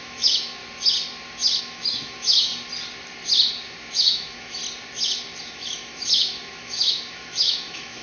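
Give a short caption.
House sparrow chirping.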